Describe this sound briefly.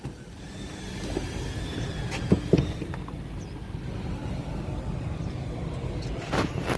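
Motor vehicle engine running steadily on the street.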